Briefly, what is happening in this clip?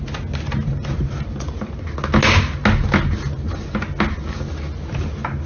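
Plastic screen bezel of a Lenovo ThinkPad W530 snapping onto the display lid: a string of sharp, irregular clicks as its clips are pressed into place along the edges.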